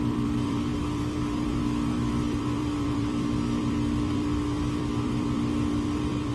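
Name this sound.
machine hum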